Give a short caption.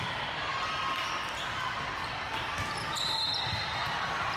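Indoor volleyball being played in a large sports hall: sharp knocks of the ball being hit, over a steady din of players' and spectators' voices.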